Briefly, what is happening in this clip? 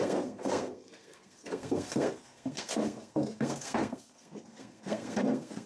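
Irregular bursts of scraping, rattling and rustling as the stripped sheet-metal casing and foam insulation of an electric water heater are handled and worked on.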